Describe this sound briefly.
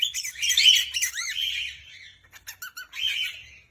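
Several cockatiels calling and chirping at once, a dense run of repeated high-pitched calls.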